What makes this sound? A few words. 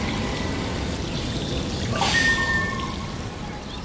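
water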